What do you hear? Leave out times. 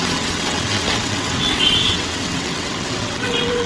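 Sliced onions frying in oil in a pan, a steady sizzle.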